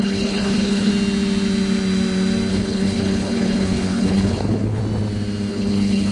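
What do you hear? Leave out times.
TBS Discovery quadcopter's electric motors and propellers buzzing steadily in flight, picked up close by the onboard camera, with a high whine on top.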